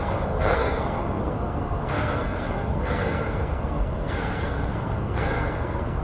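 A person breathing heavily, audible in-and-out breaths about one a second, over a steady low outdoor rumble.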